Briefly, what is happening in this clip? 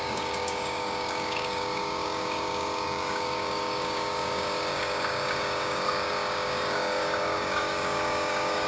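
CISNO portable espresso machine's battery-powered 15-bar pump running with a steady buzzing hum as it pushes hot water through a Nespresso capsule.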